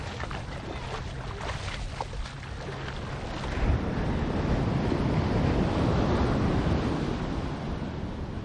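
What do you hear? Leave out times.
Surf at a beach.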